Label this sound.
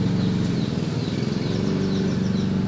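engine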